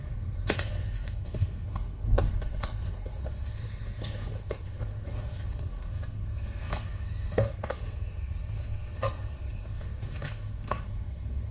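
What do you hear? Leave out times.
A paperboard charger box being opened and emptied by hand: scattered taps, clicks and scrapes of the flaps and inner tray.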